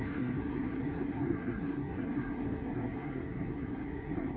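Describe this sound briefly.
NJ Transit push-pull train of Comet V coaches pulling away: its diesel locomotive running and its wheels rolling on the rails, fading steadily as it leaves.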